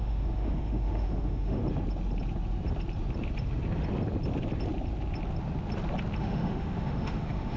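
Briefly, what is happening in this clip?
Motorcycle running along the road, a steady engine rumble with road and wind noise.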